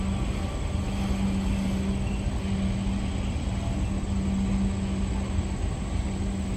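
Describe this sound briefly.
Freight train of tank cars rolling past: a steady rumble of wheels on rail with a steady low hum.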